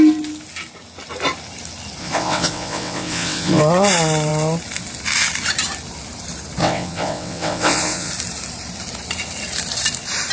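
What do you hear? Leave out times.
Cheeseburger patties sizzling over a charcoal kettle grill, with a metal spatula scraping across the grill grate as they are lifted off.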